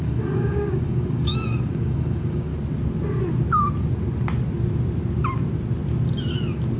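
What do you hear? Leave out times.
Three-week-old kitten mewing repeatedly: a dozen or so short, high-pitched mews at irregular intervals, over a steady low rumble.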